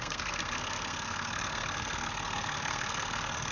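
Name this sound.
tractor engine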